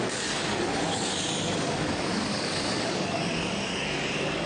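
Go-karts running on an indoor track, a loud steady engine drone in a large hall. A high hiss starts sharply about a third of a second in and sinks in pitch over the next few seconds.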